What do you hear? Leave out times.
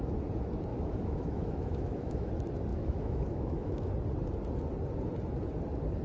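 Steady low snowstorm wind with scattered sharp pops and crackles from a wood fire.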